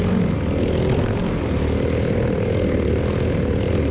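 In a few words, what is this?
snowbike engine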